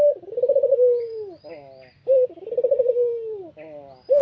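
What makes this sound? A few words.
dove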